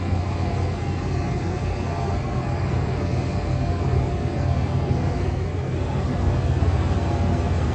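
Steady airport ramp noise: a continuous low hum with a hiss over it.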